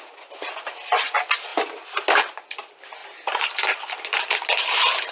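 Bagged plastic model-kit sprues being handled in a cardboard box: scattered clicks and rustles. Denser crinkling of the clear plastic bags comes over the last two seconds.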